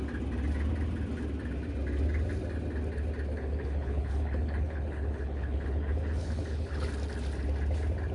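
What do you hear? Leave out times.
A small fishing boat's engine running steadily, a deep even hum with a fast regular ticking over it, as the boat pushes its prawn net along.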